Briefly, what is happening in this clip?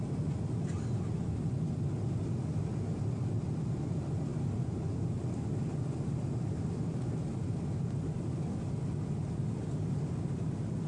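Steady cabin noise inside a Boeing 777-300ER at cruise altitude: a dense, even low rumble of airflow and engines.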